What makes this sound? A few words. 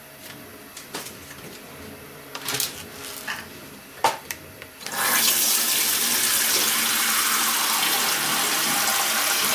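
water tap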